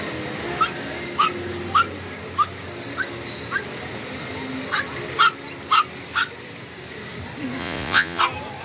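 Peke-a-tese puppy yipping in short, high-pitched yaps about two a second, in three runs with brief pauses between them, over a steady hiss of fountain water.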